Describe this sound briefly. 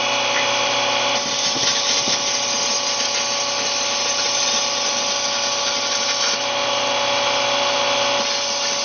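Cutting torch cutting through the steel side of a front end loader bucket.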